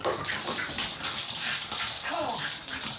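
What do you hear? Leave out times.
A French bulldog playing rough, making short vocal sounds, with its claws clicking and scrabbling on a wooden floor as its paws slip.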